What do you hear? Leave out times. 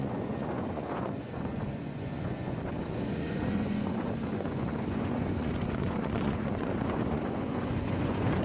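Quad bike (ATV) engine running while riding along, heard from the rider's seat with wind buffeting the microphone.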